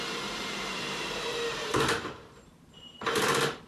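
A steady hiss that stops abruptly with one sharp knock about halfway through, then a short burst of noise about a second later.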